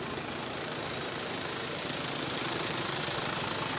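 Motorcycle engine running steadily at low speed, ticking over as it rolls through the market, with a slight rise in level in the second half.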